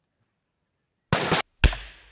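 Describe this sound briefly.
A 20 lb Tannerite charge detonated by a 5.56 rifle round: a loud sharp crack.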